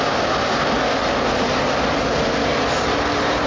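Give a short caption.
A field of dirt-track street stock race cars running at racing speed around the oval, their engines making a loud, steady, unbroken drone.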